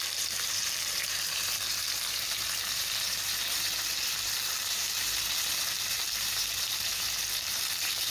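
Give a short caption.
Whole floured fish frying in hot oil in a pan: a steady sizzle.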